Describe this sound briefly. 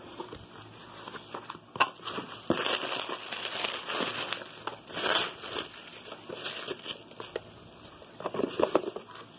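Cardboard shipping box being opened by hand: flaps pulled apart, tape tearing and plastic packing wrap crinkling, in irregular bursts of rustling and scraping with sharp clicks.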